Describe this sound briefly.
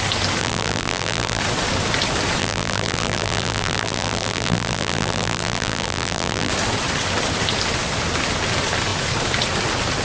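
Steady rain falling, an even hiss with scattered individual drop ticks.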